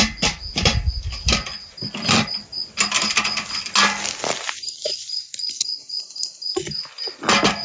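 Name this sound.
pouring liquid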